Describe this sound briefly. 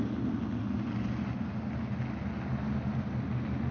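A pack of 360 sprint cars' V8 engines running together at race speed: a steady, dense engine drone.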